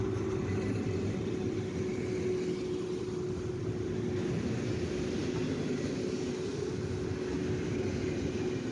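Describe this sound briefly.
EU07-family ('siódemka') electric locomotive starting away with a six-coach passenger train.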